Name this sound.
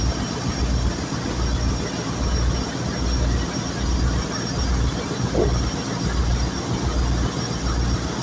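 boat engine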